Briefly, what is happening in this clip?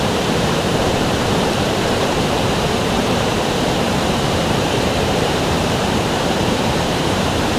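Fast, shallow river rushing steadily over rocky rapids, an even, unbroken water noise.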